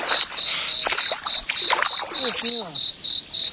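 Cricket chirping steadily in a high, regular pulse about three times a second, with brief rustling noises in between.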